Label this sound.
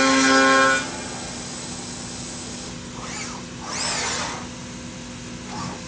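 CNC machine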